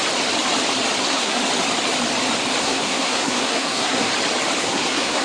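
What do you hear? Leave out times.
Steady rushing of a forest stream and waterfall spilling over boulders.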